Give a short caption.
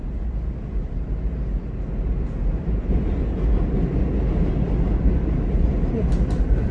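Low rumble of a passing elevated subway train that builds steadily louder.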